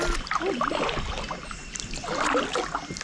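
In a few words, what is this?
paddle splashing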